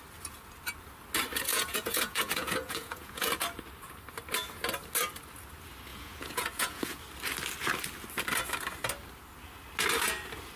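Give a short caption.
Thin stainless-steel plates of a Skotti folding grill clinking and scraping against each other as they are slotted together: irregular sharp clicks with a few longer sliding scrapes.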